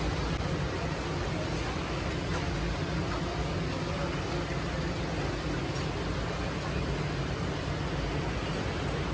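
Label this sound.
traffic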